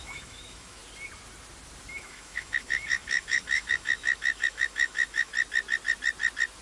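An animal calling: a few single short notes, then a fast, even run of about twenty whistled notes, some five a second, that swells in loudness and then stops suddenly.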